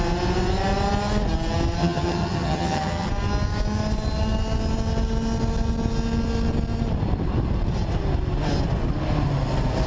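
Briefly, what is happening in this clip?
Rotax DD2 kart's 125 cc two-stroke engine at racing pace, heard from the driver's seat.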